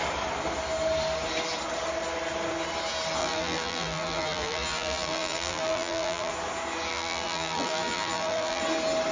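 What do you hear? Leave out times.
Upright vacuum cleaner running steadily, its motor giving a thin high whine over the rushing airflow.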